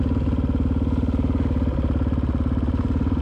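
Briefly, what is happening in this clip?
Honda XR650R's big single-cylinder four-stroke engine running at low, steady revs as the dirt bike is ridden slowly on a trail.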